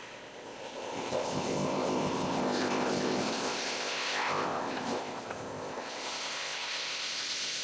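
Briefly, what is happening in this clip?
Ocean surf: waves washing ashore in a steady hiss.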